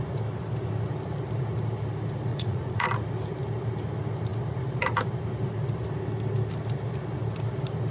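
Light metallic clicks and clinks of small screws, a screwdriver and the metal heel piece of a Look Pivot ski binding being handled and screwed together, with two louder ringing clinks about three and five seconds in.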